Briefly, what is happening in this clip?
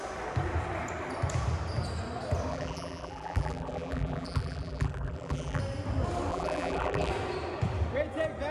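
Basketball bouncing and being dribbled on a hardwood gym floor during play, with repeated knocks echoing in a large hall.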